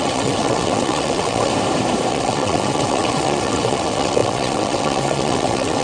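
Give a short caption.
Steady, even outdoor background noise, strongest in the low and middle range, with no bird calls or other distinct sounds standing out.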